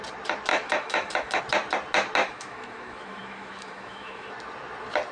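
Kitchen knife rapidly chopping diced red onion on a cutting board, about five sharp knocks a second. The chopping pauses about two seconds in, and two more chops come near the end.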